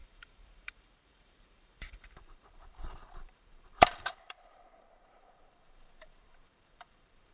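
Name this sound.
shotgun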